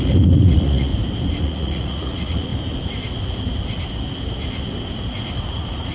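Thunder rumbling low and dying away about half a second in, then a steady chorus of night insects chirring with a constant high tone.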